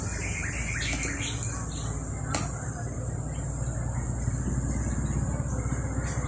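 Steady high-pitched insect buzzing with a few short bird chirps over a low steady hum, and a single sharp click about two and a half seconds in.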